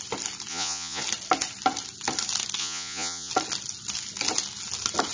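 Prawns sizzling in a little coconut oil in a frying pan, stirred with a wooden spatula whose strokes scrape and tap on the pan. The prawns are already boiled and are only being roasted lightly.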